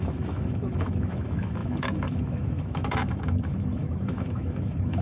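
A motor running steadily with a low hum, with wind buffeting the microphone and two sharp clicks about two and three seconds in.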